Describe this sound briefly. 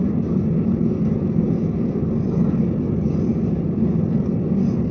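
Steady low background rumble.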